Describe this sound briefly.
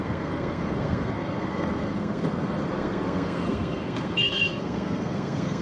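Road traffic noise heard while riding through city traffic.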